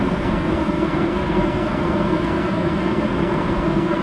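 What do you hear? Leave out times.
Pieces of rockfish and cabezon with ginger sizzling and crackling in hot oil in a nonstick frying pan, over a steady hum.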